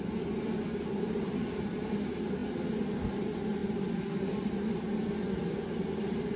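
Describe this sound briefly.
Honey bees buzzing around the hive: a steady, even hum of many beating wings.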